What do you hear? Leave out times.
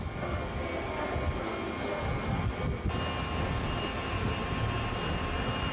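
Steady shipboard noise on a Navy vessel's deck, a low machinery rumble with wind, under indistinct voices.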